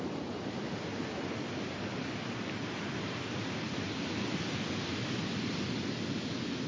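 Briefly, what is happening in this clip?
Heavy ocean surf breaking.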